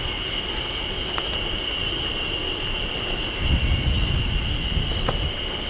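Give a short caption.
Wind buffeting the camera microphone on a moving bicycle.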